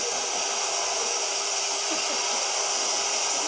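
CNC cutting torch hissing steadily as it cuts through a thick steel plate flange.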